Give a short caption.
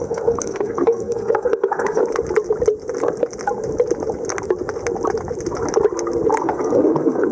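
Underwater camera sound: a loud, muffled rushing of water and movement as a snorkeler swims and dives.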